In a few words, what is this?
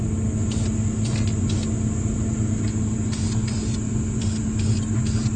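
brush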